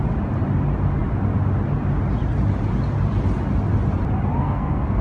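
Sandstorm wind buffeting the microphone: a steady low rumble and hiss. Near the end a faint siren wails briefly in the distance.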